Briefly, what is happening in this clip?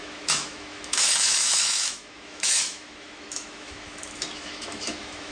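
MIG welder arc crackling in short bursts on 1 mm steel plate.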